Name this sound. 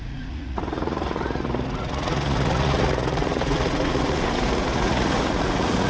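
helicopter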